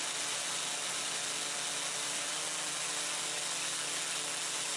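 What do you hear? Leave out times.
Electric motors and propellers of a MikroKopter Koax-Quadro X8 multicopter (eight rotors in four coaxial pairs) in flight, heard from the camera it carries: a steady whine of several pitches over a constant rush of propeller wash.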